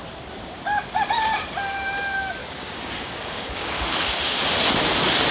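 A rooster crows once about half a second in: a few short notes, then one long held note. Then a wave breaks and surges on the shore, loudest near the end.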